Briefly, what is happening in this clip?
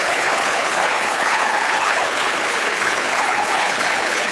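Audience applauding steadily, with a few voices calling out over the clapping.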